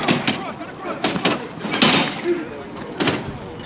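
Sharp smacks, about six of them, among men's shouted voices on a football practice field; the loudest comes about two seconds in.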